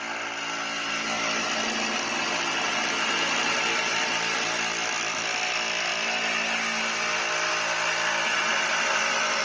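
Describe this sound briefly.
Cheap pneumatic air hammer with a chisel bit chattering as it cuts through the steel lid of a 55-gallon drum.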